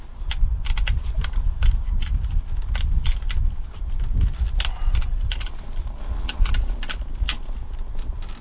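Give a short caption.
Screwdriver and small metal parts clicking and tapping against a truck's dashboard switch panel, in many irregular sharp clicks.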